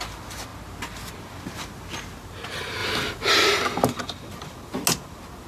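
Screwdriver working a plastic clip on a car's air-intake housing: small scattered clicks and scrapes of plastic, a brief rustle just past halfway, and one sharp click about four and a half seconds in.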